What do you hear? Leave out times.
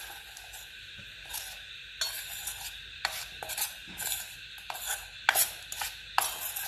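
Steel spoon stirring and scraping dry flour and salt in a stainless steel bowl.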